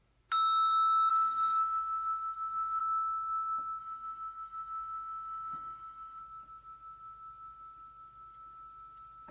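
A brass hand bell rung once, about half a second in. It gives a single clear high tone that fades slowly with a gentle wavering, while its brighter overtones die away within a couple of seconds.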